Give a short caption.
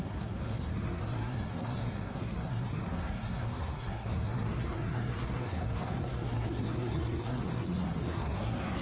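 Crickets calling.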